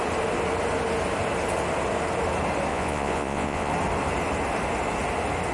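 JR West local electric train running along the track: a steady rumble and hiss, with a humming tone that fades out about two and a half seconds in.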